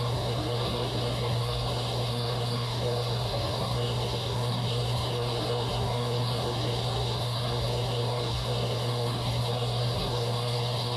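Steady hiss of air from an airbrush held close to the panel, blowing thinned paint out into dots at low pressure (about 10 PSI), with a constant low hum underneath.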